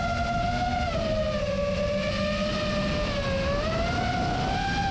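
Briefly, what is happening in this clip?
Apex 6S FPV quadcopter's brushless motors and propellers whining in flight, the pitch sliding up and down with the throttle over a steady rush of wind, as picked up by the onboard camera.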